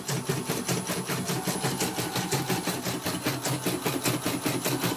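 Portable CNY embroidery machine, casing off, stitching a design: a rapid, even clatter of needle strokes, about ten a second. It is a test run after the X and Y sensors and the motor were replaced and the machine was cleaned of tangled thread.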